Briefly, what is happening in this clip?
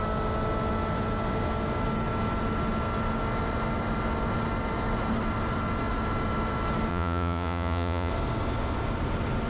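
Kawasaki Ninja ZX-6R's 636 cc inline-four engine pulling steadily at cruising speed, its note holding with only small shifts in pitch, over a rush of wind and road noise.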